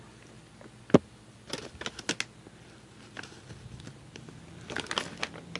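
Plastic packaging bag being handled: scattered crinkles and small clicks, with one sharp click about half a second in and a cluster of crackles near the end.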